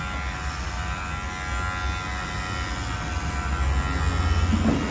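Electric hair clipper buzzing steadily during a fade haircut, growing a little louder near the end.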